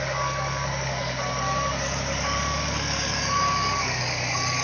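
Reversing alarm of an LGMG MT60 mining dump truck, a single tone repeating about once a second with each beep about half a second long, over the steady running of the truck's diesel engine.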